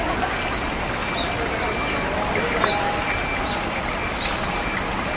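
Outdoor ambience of a busy garden: indistinct chatter of visitors and occasional bird chirps over a steady hiss, with a single light click about two and a half seconds in.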